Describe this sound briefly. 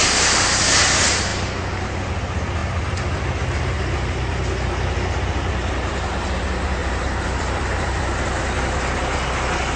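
MAN 26.361 truck's six-cylinder diesel engine idling steadily.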